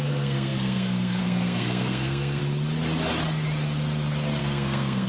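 Jeep Wrangler's engine running steadily under load as it drives through mud; its pitch sags slowly, then picks up again a little past halfway.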